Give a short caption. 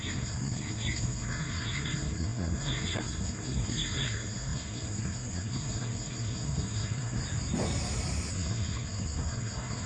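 Evening insect chorus: a steady high-pitched trill with a fast, even pulsing just below it, joined now and then by shorter chirps, over a low rumble.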